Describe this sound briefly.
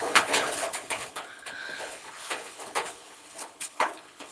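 Irregular small clicks and light knocks of screws and a screwdriver being handled against the sheet-metal casings of a washer and dryer as their panels are screwed back on.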